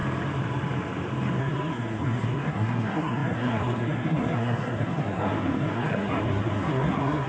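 An engine idling steadily, with a low hum that swells and fades about once a second and a faint steady whine above it.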